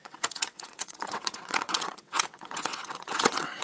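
Clear plastic blister packaging crinkling and crackling as it is handled, with many sharp clicks and snips as scissors cut away the twist ties holding the figure in its tray.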